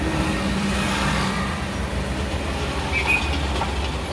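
Street traffic: vehicle engines idling and creeping past in slow city traffic, a steady low rumble, with a brief high squeak about three seconds in.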